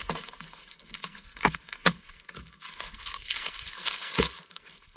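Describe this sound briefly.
Gear being handled while water is scooped and filtered.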